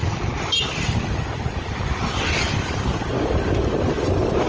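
Wind buffeting the microphone of a moving motorcycle, with a low rumble from the ride along a wet road. A brief, sharp high-pitched chirp about three-quarters of a second in is the loudest sound.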